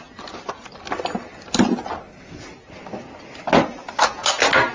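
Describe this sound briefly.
Small metal tools and chains clinking and rattling as they are rummaged through in an aluminium tool case, in short spells of jangling with pauses between.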